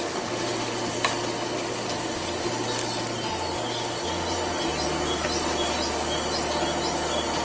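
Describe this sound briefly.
Large pot of pasta water at a rolling boil with fresh fettuccine cooking in it, beside a pan of ragu cooking on a two-burner gas camp stove, a steady bubbling hiss.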